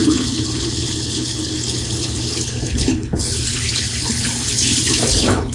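Bathroom sink tap running steadily into the basin while a freshly shaved face is rinsed over it; the flow of water eases off about five and a half seconds in.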